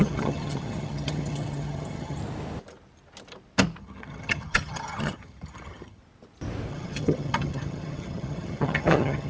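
Keys jangling, with a few sharp metallic clicks, over a steady background hiss that drops out for a few seconds in the middle and comes back.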